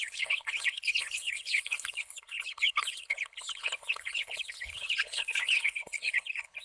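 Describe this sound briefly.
A flock of young chickens calling constantly, many overlapping high-pitched peeps and clucks.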